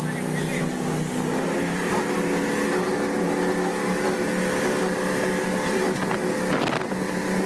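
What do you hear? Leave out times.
Motorboat engine running at speed, a steady engine note over the rush of water and wind buffeting the microphone.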